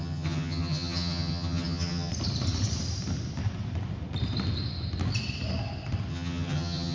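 Several basketballs dribbled at once on a hardwood gym floor, a dense overlapping patter of bounces, with short high squeaks of sneakers on the court scattered through.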